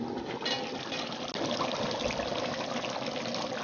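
A metal pot lid clicks as it is lifted under a second in. Then a meat and vegetable stew is heard bubbling at a boil in the uncovered aluminium pot, with a dense fizz of small pops.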